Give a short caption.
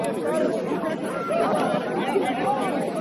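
Indistinct chatter of many people talking at once, overlapping voices with no single clear speaker.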